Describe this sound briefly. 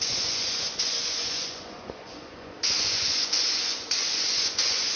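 Compressed-air gravity-feed paint spray gun hissing as blue base coat goes onto a truck's splash apron, in many passes that each start and stop abruptly.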